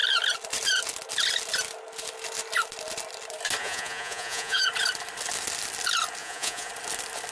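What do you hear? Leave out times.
Plastic packaging crinkling and squeaking as a frozen paratha is pulled from its bag and peeled off its clear plastic sheet: scattered clicks and short squeaks, with a faint steady hum underneath.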